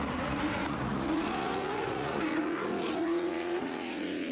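Car engine revving hard, its pitch climbing and holding high, then dropping away sharply near the end.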